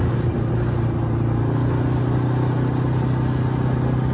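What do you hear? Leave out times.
Small youth quad ATV's engine running.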